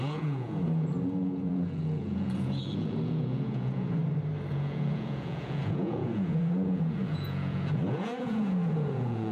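Ferrari F430 V8 engines idling at walking pace with short throttle blips. The revs rise and fall sharply about half a second in, then several more times in quick succession near the end.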